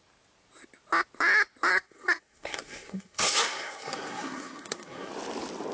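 Four loud duck quacks in quick succession, then about a second later a single shotgun shot whose report rolls and echoes on, slowly fading.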